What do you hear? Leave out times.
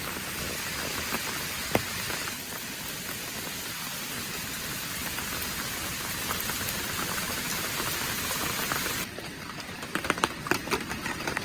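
Rain falling: a steady, even hiss.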